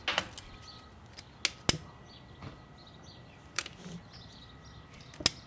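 A handful of sharp clicks, two of them in quick succession near the middle, from a long-nosed butane utility lighter being sparked and handled to light a fire starter.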